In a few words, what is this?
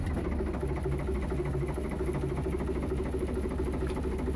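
tractor engine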